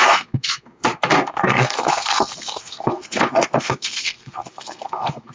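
Cellophane shrink wrap being slit with a box cutter and torn off a trading-card box, a dense run of irregular crinkles and crackles, with the cardboard box lid handled near the end.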